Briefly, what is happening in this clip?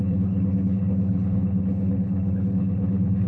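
Biosafety cabinet blower running with a steady low hum.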